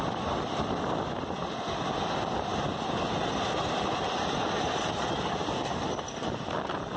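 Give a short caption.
A suburban electric multiple-unit train running along the track, heard from its open doorway: a steady rumble of wheels on rails with air rushing past and buffeting the microphone.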